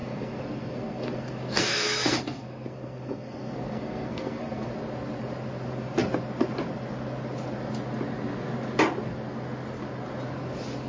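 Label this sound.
power drill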